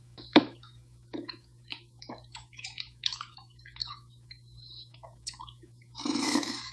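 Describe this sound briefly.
Close-up chewing and wet mouth sounds of someone eating juicy berries, with irregular clicks of a fork against a plastic tub.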